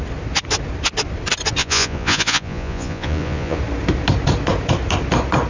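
Sharp clanks and clicks of steel C-clamps and parts being handled on a wooden workbench. Over the last couple of seconds comes a quicker run of knocks, about four or five a second, while a steel shaft is worked into a stacked plywood hub.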